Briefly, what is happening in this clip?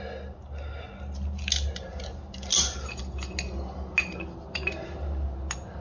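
Scattered sharp metallic clinks and clicks of pliers working against an Indian Scout Bobber's front brake caliper and pads as the caliper pistons are levered back in.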